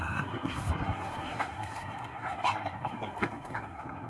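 Silkie chickens clucking, a few short, scattered calls.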